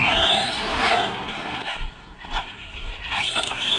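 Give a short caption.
Electric RC monster truck's motor and gears whining in short bursts that rise in pitch as the truck accelerates, over and over, with the odd knock as it lands or hits the concrete.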